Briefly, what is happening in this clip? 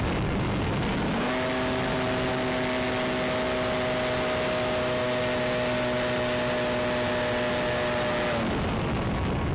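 Engine of a radio-controlled scale Sopwith Camel model in flight, heard loud and close from the onboard camera with wind rushing over the microphone.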